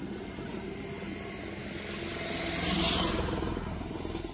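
Tow truck's engine running close by with a rapid low pulsing. It revs up and gets louder with a hiss about two and a half seconds in, then settles back.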